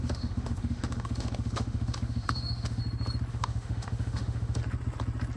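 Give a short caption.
Motorcycle engine running steadily at low speed, creeping along behind walking cattle.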